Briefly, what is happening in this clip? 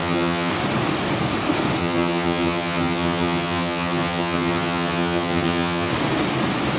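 Steady, unchanging rushing noise with no breaks or distinct events.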